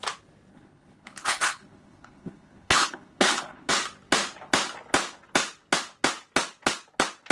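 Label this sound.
airsoft pistol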